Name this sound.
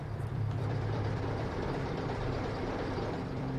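vehicle engine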